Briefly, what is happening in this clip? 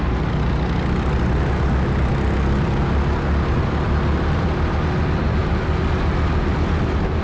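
Go-kart engine running steadily at speed, close to the onboard camera, with wind on the microphone.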